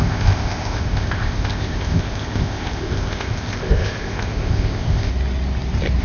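Wind buffeting the microphone outdoors: an uneven low rumble that swells a little past the middle, with a few faint clicks.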